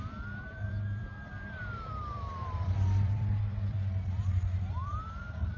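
Emergency vehicle siren wailing, rising to a held high note and then falling slowly in pitch, twice, over a steady low drone.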